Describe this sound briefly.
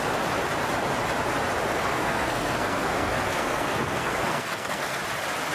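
Heavy thunderstorm rain pouring down, a dense steady hiss.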